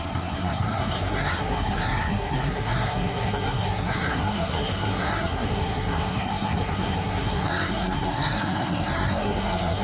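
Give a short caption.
Crows cawing repeatedly in short calls over a steady low rumble from a diesel locomotive slowly approaching on the line.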